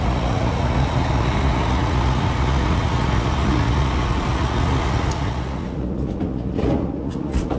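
A steady low mechanical drone that drops in level about five and a half seconds in, followed by a few sharp clicks and knocks.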